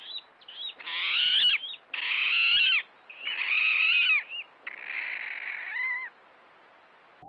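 Water rail piglet-like squealing: a few faint distant squeals first, then the rail close by answers with four loud squealing calls of about a second each, bending down in pitch, the last one weaker.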